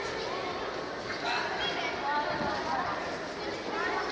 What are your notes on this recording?
inside the mosque, may 2003. - project: "hasenbrot - a private sound diary"